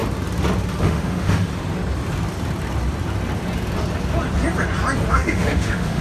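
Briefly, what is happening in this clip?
Steady low rumble of a PeopleMover car running along its elevated track.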